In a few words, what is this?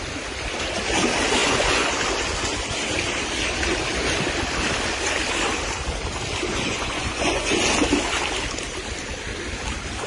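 sea waves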